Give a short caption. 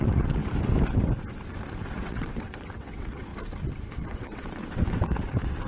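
Mountain bike tyres crunching and rattling over a loose stony track, with heavy wind buffeting the camera microphone in gusts.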